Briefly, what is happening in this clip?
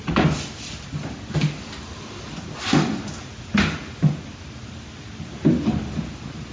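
Flat magnetic guide tiles being set against a magnetically receptive painted wall and pressed and shifted into place by hand: a series of irregular soft knocks and thuds.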